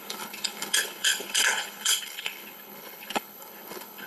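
Chopsticks clicking against a bowl while eating noodles: a quick run of about five sharp clicks about half a second in, then quiet.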